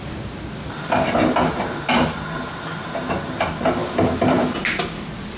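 A spoon clinking and knocking against a batter bowl and a non-stick frying pan. It is a string of sharp clinks and knocks with brief ringing, starting about a second in and stopping near the end.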